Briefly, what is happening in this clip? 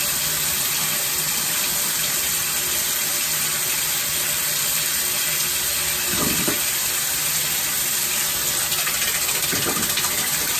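Bathroom sink tap left running, a steady hiss of water, with a few faint brief knocks now and then.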